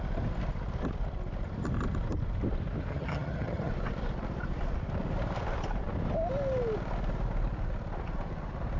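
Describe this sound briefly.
Small motorbike engine running steadily while riding over a bumpy grass track, with wind buffeting the microphone.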